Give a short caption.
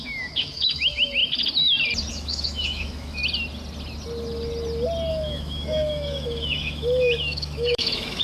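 Small birds chirping and twittering in quick high bursts, with a short lower sliding call recurring now and then.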